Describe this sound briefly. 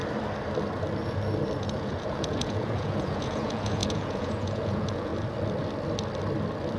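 Steady wind and road noise on the action camera of a road bicycle climbing at low speed.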